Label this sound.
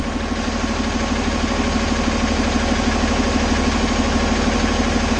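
fire engine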